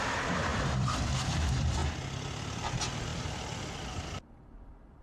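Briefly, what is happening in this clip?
Audi saloon driving on a test track during an automatic emergency braking test.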